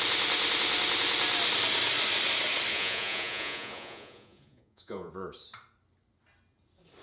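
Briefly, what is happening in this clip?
2x72 belt grinder with an abrasive belt, driven by a 2 HP motor on a variable-frequency drive, running with no load.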